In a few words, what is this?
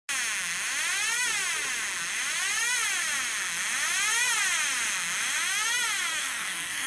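electronic siren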